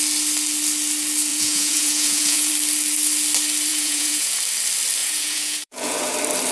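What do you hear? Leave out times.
Raw chicken breasts sizzling in hot olive oil in a nonstick frying pan.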